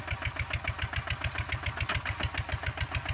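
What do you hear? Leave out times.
Two-wheel walking tractor's single-cylinder diesel engine chugging steadily in quick, even beats while it plows through wet mud.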